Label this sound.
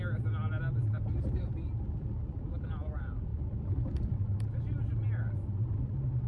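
car interior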